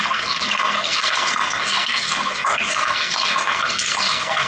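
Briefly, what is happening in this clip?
Water running and splashing in a stainless steel sink, a steady crackling patter of small splashes.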